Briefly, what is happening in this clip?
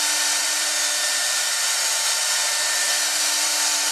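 Multi-spindle CNC router carving a wave pattern into a wood board: the high-speed router spindles run with a steady hum under a constant hiss of the bits cutting.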